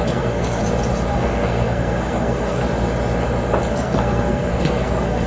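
Steady low room hum, like an air conditioner, with a few faint rustles and light taps as an open-face helmet is pulled on and worked down over the head.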